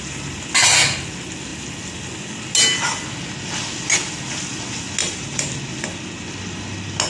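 Spatula stirring soft, simmering tomato chunks in an aluminium kadai, with sharp clicks and scrapes of the spatula against the pan over a faint steady sizzle. A louder clatter comes about half a second in.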